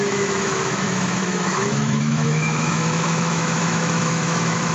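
Concrete mixer truck's diesel engine running steadily under a dense rushing noise while wet concrete is discharged down the chute.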